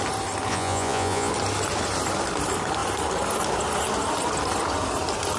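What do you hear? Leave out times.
LGB U-Lok model steam locomotive running along its track: a steady motor and gear whine, with sharp irregular clicks and clatter from the wheels on the rails.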